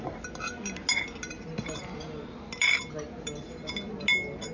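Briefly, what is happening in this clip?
Plates and cutlery clinking and knocking at a table, a string of short sharp clinks with brief ringing, as leftover food is packed into a to-go box.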